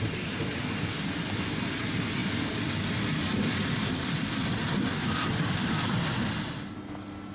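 Train running past on the station tracks, its wheels clattering over rail joints, growing louder and then dropping away sharply about six and a half seconds in.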